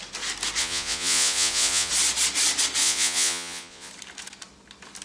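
Hand sanding with a piece of sandpaper in quick, short strokes along the edge of paper ironed onto a board, wearing away the excess paper to leave a clean, even edge. The strokes fade out about three and a half seconds in.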